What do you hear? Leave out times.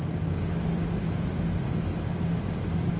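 Steady low machine hum with a droning tone, unchanging throughout.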